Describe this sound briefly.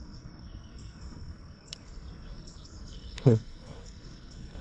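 Scattered clicks, knocks and rustles as a chain pickerel is handled and taken out of a landing net in a kayak, over a steady high-pitched insect drone.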